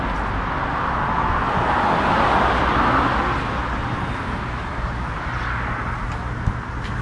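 Steady outdoor background noise of motor vehicles: a continuous low rumble under a broad hiss, with a few faint clicks near the end.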